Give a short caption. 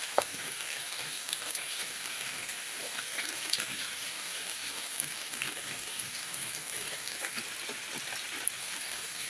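Steady light rain falling on the leaves of a tree canopy: an even hiss with many scattered drips ticking.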